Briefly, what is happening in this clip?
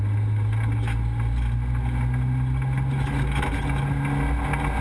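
Off-road race vehicle's engine running hard on a dirt track, picked up close by a hood-mounted camera, with heavy wind and gravel noise over it. The engine note stays steady.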